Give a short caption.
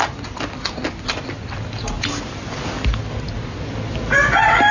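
Close-up chewing and mouth sounds with many small sharp clicks.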